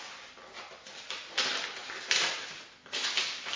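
Paper envelope and paper banknotes rustling and crinkling as cash is slid into a white envelope, in several short bursts, the loudest a little past halfway.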